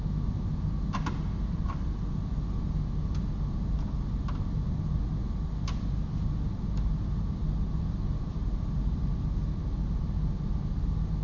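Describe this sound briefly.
Steady low rumble of workshop background with a faint steady high tone, broken by scattered light clicks and taps of plastic trim and a rubber tailgate seal being handled.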